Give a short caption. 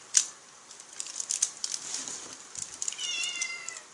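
Close eating noises: a run of sharp clicks and wet smacks from chewing and tearing grilled chicken by hand.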